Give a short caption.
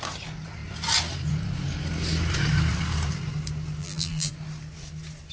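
A metal skimmer ladle stirring and scraping crumbly laddoo mixture in a steel bowl, with a few sharp clinks of metal on metal.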